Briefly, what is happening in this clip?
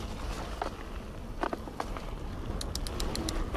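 Mountain bike descending a dirt trail.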